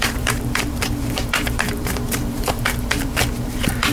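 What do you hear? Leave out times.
A deck of tarot cards being shuffled by hand: a run of light, irregular card clicks and flicks.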